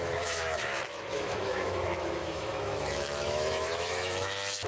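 Four-cylinder MotoGP racing motorcycle engines running at high revs as bikes pass, the pitch sliding down and then climbing back up with the throttle and gear changes. The sound changes abruptly about a second in and again near the end.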